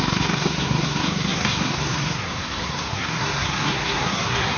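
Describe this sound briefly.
A steady low engine hum, with outdoor ambience.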